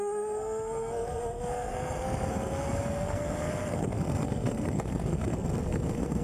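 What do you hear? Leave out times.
Porsche Carrera GT's V10 engine heard right at the exhaust outlet while driven hard, its pitch climbing and dropping repeatedly with sudden jumps at the gear changes.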